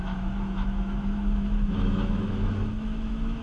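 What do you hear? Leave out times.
Rotrex-supercharged 2ZZ four-cylinder engine of a Toyota Celica, heard from inside the cabin, running hard on track. Its note climbs slowly through most of the stretch.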